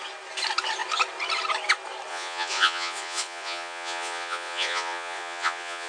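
A man chewing food, with scattered sharp clicks and short squeaky chirps from his mouth and utensils.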